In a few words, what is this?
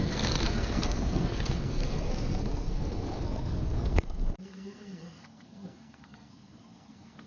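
skateboard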